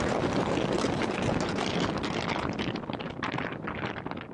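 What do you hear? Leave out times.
Distorted, crackling noise of a Porsche 911 GT3 at high speed on track, overloading a poorly placed in-car microphone.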